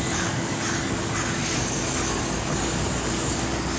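Outdoor background noise with a steady low hum.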